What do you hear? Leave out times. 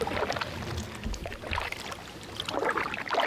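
Kayak paddle strokes splashing and dripping in the water, in uneven swishes, with a few light knocks as the kayak pushes through logs and floating debris.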